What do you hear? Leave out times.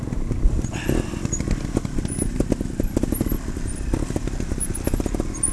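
Trials motorcycle engine running at low revs, its pitch rising and falling with the throttle, with frequent short clicks and knocks as the bike rides a rough rut.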